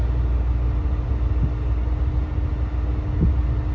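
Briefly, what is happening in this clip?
ET122 diesel railcar standing with its engine idling: a steady low rumble with a constant hum over it.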